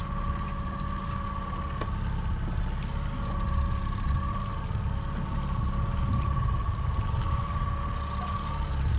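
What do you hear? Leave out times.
Boat engine running steadily, a low rumble with a steady whine over it and a hiss of wind and water.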